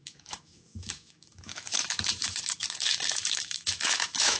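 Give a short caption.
The plastic wrapper of a 2008 Topps Finest football card pack being torn open and crinkled, after a few faint clicks.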